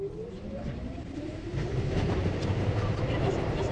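Keihan 8000-series electric train's traction motors whining upward in pitch as it pulls away from a station, with the running rumble growing louder about two seconds in.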